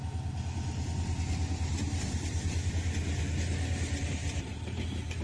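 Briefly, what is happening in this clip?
A diesel locomotive hauling a passenger train approaches with a low engine rumble that grows steadily louder.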